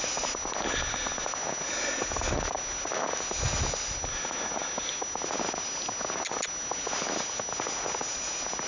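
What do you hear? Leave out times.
Footsteps and movement in snow: irregular soft crunching and rustling.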